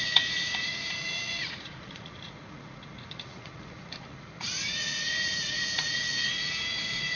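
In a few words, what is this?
electric screwdriver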